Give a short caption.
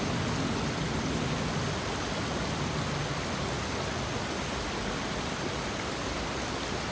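The Bronx River rushing over rocks in a shallow riffle: a steady, even wash of running water.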